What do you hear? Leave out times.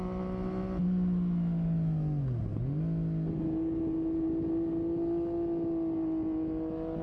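Yamaha MT-09 SP's 847 cc three-cylinder engine through an Akrapovic Carbon racing exhaust, rising and falling in pitch as the rider accelerates, rolls off and changes gear.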